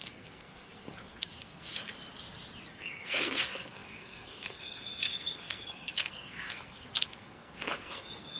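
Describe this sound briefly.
Insects trilling steadily at a high pitch, with scattered small clicks and a few short bird chirps.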